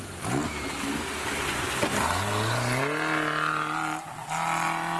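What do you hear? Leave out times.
An off-road 4x4's engine revving up and down several times.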